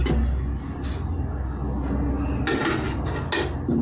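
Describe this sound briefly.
A wooden spatula and a wooden stick scraping and knocking against a metal cooking pot while a whole boiled chicken is levered out, in a handful of short scrapes.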